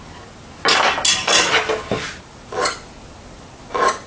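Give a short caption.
Hand tools and wooden parts being handled on a workbench during pencil layout: irregular light knocks, clatters and short scrapes as the workpiece, pencil and square are picked up, shifted and set down.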